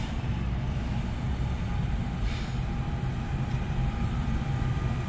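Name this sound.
train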